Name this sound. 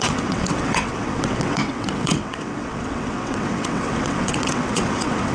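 dog chewing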